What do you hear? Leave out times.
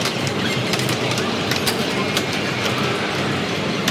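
Air hockey puck clacking against the mallets and table rails, many sharp knocks coming irregularly, over the steady din of a busy arcade.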